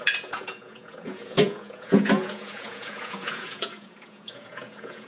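Kitchen tap running into the sink during hand dish-washing, with several sharp clinks and knocks of dishes against each other and the sink, the loudest about two seconds in.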